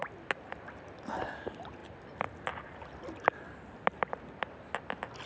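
Sea water lapping and sloshing around a person standing in it, with many short, sharp splashes close by at irregular intervals.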